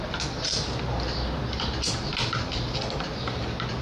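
Irregular light clicks and scrapes of metal on metal: a thin metal rod tapping and poking through the holes in the back of a drill's hole saw to push out the wood plug jammed inside.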